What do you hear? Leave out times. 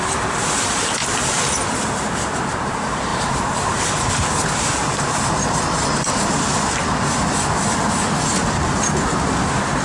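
Cloth rag rubbing and wiping over the metal gasket face of a Yamaha RS125's crankcase, cleaning it before a new casing gasket goes on.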